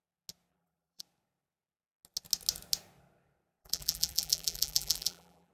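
A loose mechanical keyboard switch with a yellow stem pressed and released between the fingers: two single clicks, then two runs of rapid clicks, about nine a second, the second run longer.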